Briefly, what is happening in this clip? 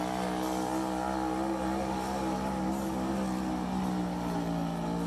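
Motorcycle-engined mini modified pulling tractor running at full throttle during a pull.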